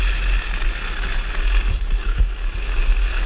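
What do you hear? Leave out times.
Wind buffeting the microphone of a fast-moving drift trike, over the steady rolling and sliding of its wheels on asphalt during a downhill run.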